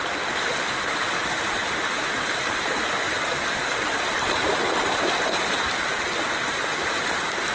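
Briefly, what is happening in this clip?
Creek water rushing steadily over a shallow riffle.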